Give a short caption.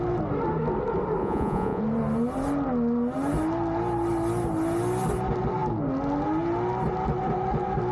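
Car engine heard from inside the cabin on track, its revs rising and falling again and again as the car is driven hard. It runs cleanly with no misfire, after oil was cleaned out of the spark plug wells and coil packs. Short spells of high hiss come and go over it.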